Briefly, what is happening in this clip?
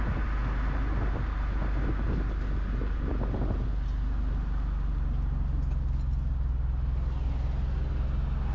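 2010 Toyota Corolla XRS's 2.4-litre four-cylinder through a Borla aftermarket exhaust, heard right at the tailpipe.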